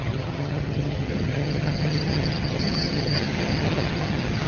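Wind buffeting the microphone with a steady low rumble over the wash of small waves on the beach. A faint high-pitched ticking comes in about one and a half seconds in and fades a couple of seconds later.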